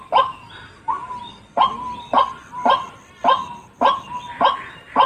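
White-breasted waterhen (dahuk) calling: a short call with a sharp start and a trailing tail, repeated steadily about twice a second.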